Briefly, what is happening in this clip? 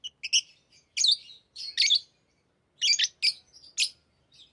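Pet lovebirds chirping: short, sharp, high-pitched calls repeated over and over.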